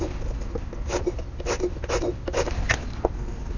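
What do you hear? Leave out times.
Chalk tapping and scratching on a chalkboard as someone writes.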